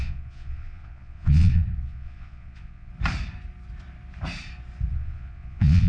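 Taekwondo practitioner performing a pattern: a sharp burst of breath and a snap of the uniform with each technique, over a thud of the feet on the floor. Five of these come about a second and a half apart, with the heaviest thuds near the middle and at the end.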